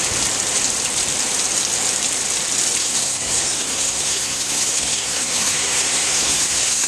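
Heavy rain pouring down on leaves and pavement: a loud, steady, dense hiss with no let-up.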